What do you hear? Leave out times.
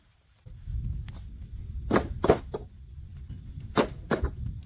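Sharp knocks, about five, two of them in quick pairs.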